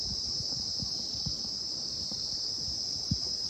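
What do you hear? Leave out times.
Steady, high-pitched insect chorus droning without a break.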